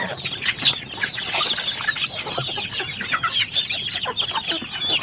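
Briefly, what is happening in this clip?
A flock of young chickens feeding, clucking and peeping without pause over the clicks of beaks pecking feed off concrete.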